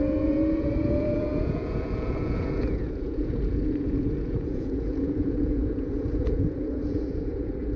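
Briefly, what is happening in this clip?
Wind buffeting a bike-mounted camera's microphone and tyre rumble from a bicycle rolling along an asphalt path.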